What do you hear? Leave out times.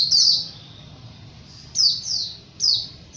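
Pleci (white-eye) singing in full voice.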